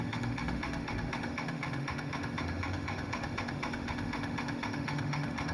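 Relays on a GE microwave oven's control board chattering: a rapid, even clicking of about seven clicks a second over a steady low hum. The relays are switching on and off when they should hold, a fault the repairer traces to one of the board's relays.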